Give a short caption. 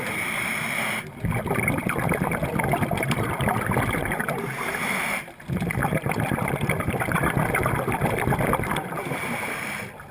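Scuba regulator breathing heard underwater.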